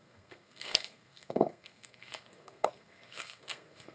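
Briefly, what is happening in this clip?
Intermittent crinkling and clicking of a plastic freeze-pop sleeve being handled.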